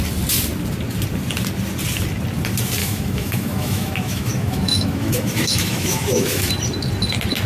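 Two kittens crunching dry kibble: many small, irregular crisp clicks of chewing, faint throughout.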